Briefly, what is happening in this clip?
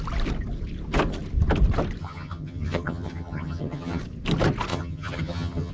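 Water lapping and slapping against the hull of a fishing kayak at sea, in short irregular splashes over a steady low rumble.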